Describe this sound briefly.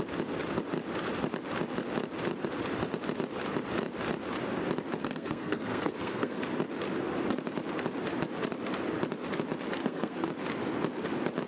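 Aerial fireworks in a continuous barrage: shell bursts and crackle following one another too closely to count, at a steady loud level with no pauses.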